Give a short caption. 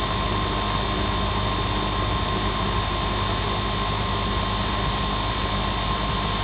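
Outdoor condensing unit of an R-410A central air conditioner running steadily, its compressor and condenser fan giving a constant hum with a steady whine, while the system is being recharged with refrigerant.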